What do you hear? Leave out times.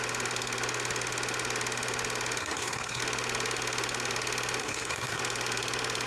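8mm film projector running: a steady motor whir with the film mechanism's clatter, level and unchanging.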